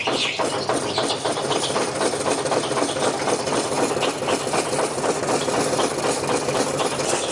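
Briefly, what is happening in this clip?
Water rushing through the sawmill's opened turbine.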